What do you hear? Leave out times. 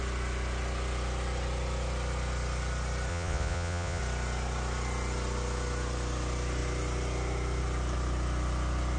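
Ridgid portable generator engine running steadily under load, powering the off-grid inverter and charging the batteries.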